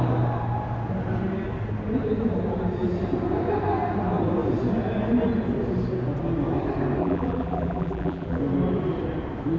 in front of the Kaohsiung Arena Square, Campaign sound, Sony ECM-MS907, Sony Hi-MD MZ-RH1
高雄市 (Kaohsiung City), 中華民國, 25 February